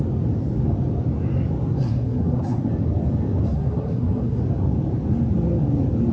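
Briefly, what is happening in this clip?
Steady low hum of greenhouse circulation fans.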